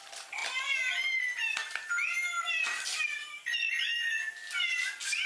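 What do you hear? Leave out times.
Orange tabby house cat meowing with a paper card held in its mouth.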